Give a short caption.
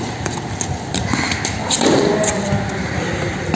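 Tennis ball struck by racquets in a hard-court rally: sharp pops of the ball.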